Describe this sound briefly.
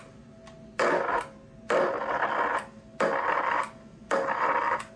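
High-voltage circuit driven by a microwave oven transformer, buzzing and sparking, switched on and off over and over.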